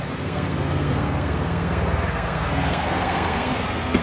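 A motor running steadily with a low rumble that swells slightly about half a second in, and a single sharp click near the end.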